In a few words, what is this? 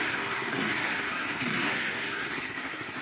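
motorcycle engine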